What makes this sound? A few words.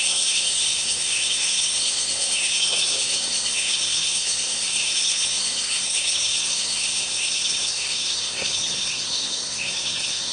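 insects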